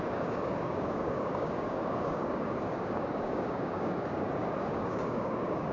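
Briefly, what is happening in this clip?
Steady rushing noise of wind and breaking surf, unbroken and even in level.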